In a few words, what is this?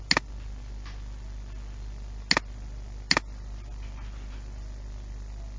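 computer mouse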